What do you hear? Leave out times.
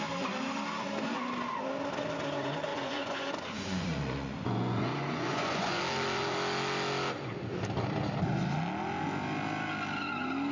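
Drag-racing car engines revving hard, their pitch dropping and climbing again and again, with spinning tyres squealing in burnouts.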